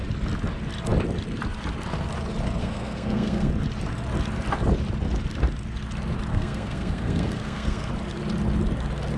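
Wind buffeting the microphone over the steady low drone of a boat's engine, with a few short knocks.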